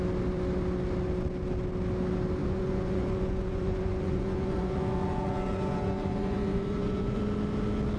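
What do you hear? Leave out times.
Small motorcycle engine running while riding, heard under loud wind rush.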